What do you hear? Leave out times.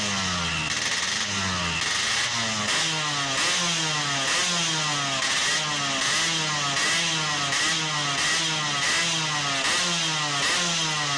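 Yamaha RX-King's two-stroke single-cylinder engine being revved on the stand.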